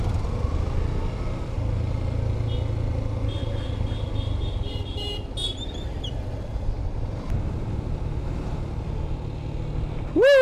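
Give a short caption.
Motorcycle riding down a hill road: a steady low rumble of engine and wind.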